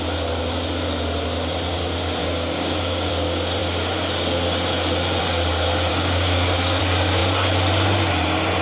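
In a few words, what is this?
truck engine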